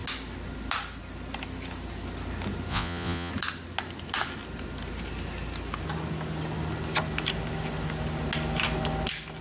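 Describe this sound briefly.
Irregular sharp clicks and taps of a flat metal prying tool working around the edge of a 1st-generation iPod Nano's metal case as it is prised open, with handling of the player between them.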